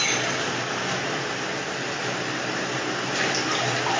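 Dishwashing at a kitchen sink: a steady stream of running water with a few light clinks of dishes, under a faint low hum.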